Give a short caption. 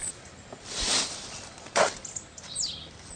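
Wild birds chirping and calling in short scattered notes, over soft rustles and taps of hands dredging pieces of fish in a glass bowl of flour.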